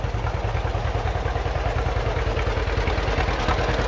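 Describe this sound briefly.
1943 John Deere B's two-cylinder engine running with an even putt-putt beat, freshly started after sitting about eight months.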